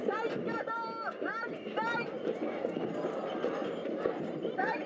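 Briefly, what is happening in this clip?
A street drum group playing bass and snare drums in a steady rhythm.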